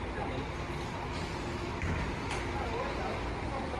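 A coach's luggage bay door shut about two seconds in: one sharp thump, then a lighter knock, over the steady low rumble of an idling diesel coach.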